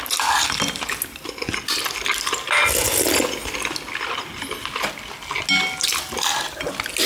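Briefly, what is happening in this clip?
Eating sounds from several people at a table: chewing boiled chicken, sipping broth, and spoons and chopsticks clicking against ceramic bowls in many short clicks, with a few louder noises spread through.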